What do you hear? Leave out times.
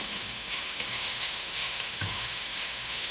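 Chopped spinach, carrot, pumpkin and onion sautéing with a steady sizzle while a wooden spatula stirs them round an enamelled pot. The spatula scrapes the pot.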